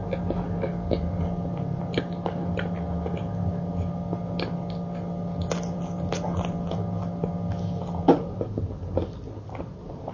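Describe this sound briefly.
Close chewing of a dense, nutty fruit-and-seed bread with chestnuts and pumpkin and sesame seeds: soft mouth sounds broken by many small crunches and clicks, a few of them louder.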